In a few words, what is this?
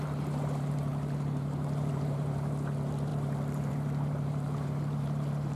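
engine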